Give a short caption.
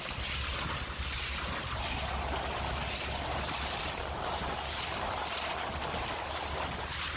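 Water splashing against the hull of a small boat moving across choppy river water, in repeated surges, with wind buffeting the microphone.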